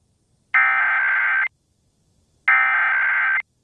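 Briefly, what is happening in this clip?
Emergency Alert System signalling.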